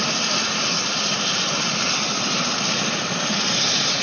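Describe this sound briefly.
Fire department helicopter running on the ground with its rotor turning, a steady turbine whine over the engine and rotor noise.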